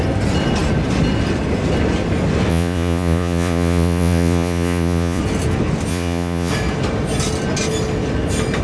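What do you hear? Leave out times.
Freight cars rolling past on jointed track, wheels clicking over the rail joints.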